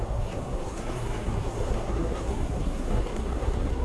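Hero XPulse 200 4V motorcycle riding steadily: a continuous engine drone with road noise from the tyres on the wet road.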